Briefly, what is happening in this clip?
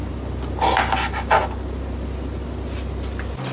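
Kitchen handling sounds at a cutting board: scattered clicks and short rustling scrapes.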